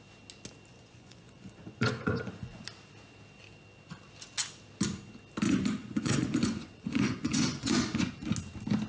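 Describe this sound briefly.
Clinks and knocks of chocolate-bar pieces dropping into a glass blender cup and the cup being handled on the table, in irregular clusters.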